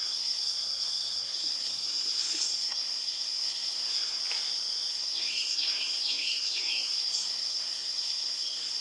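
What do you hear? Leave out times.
A steady chorus of insects in the woods, an unbroken high-pitched shrill in two bands.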